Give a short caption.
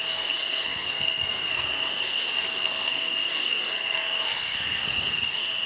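Aircraft turbine engine running steadily: a strong, high-pitched whine over a rushing hiss, holding the same pitch and level.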